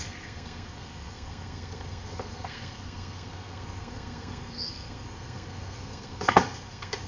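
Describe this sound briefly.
A small rock clattering on stone paving as kittens bat it about: scattered sharp clicks and knocks.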